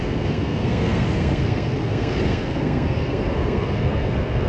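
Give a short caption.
Freefall wind rushing over the camera's microphone, a loud steady buffeting.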